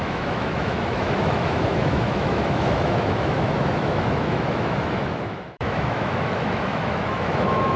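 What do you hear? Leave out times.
Ocean surf breaking, a steady rush of waves and whitewater with wind buffeting the microphone.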